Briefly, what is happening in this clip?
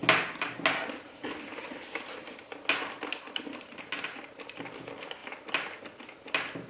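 A Bell Broozer motorcycle helmet being handled on a table: a string of knocks, clicks and rubbing against the shell and lining.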